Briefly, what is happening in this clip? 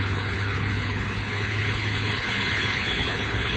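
Steady aircraft noise as an Airbus A220-300 is pushed back by a tow tractor: a low steady hum under an even rush.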